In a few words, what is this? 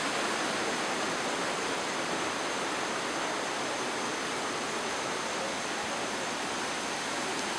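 waterfall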